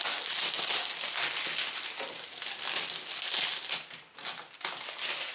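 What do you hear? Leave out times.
Clear plastic shrink-wrap being torn and peeled off a hardcover book by hand, crinkling and crackling in repeated loud bursts.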